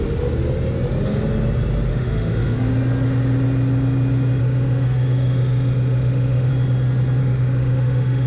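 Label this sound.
truck engine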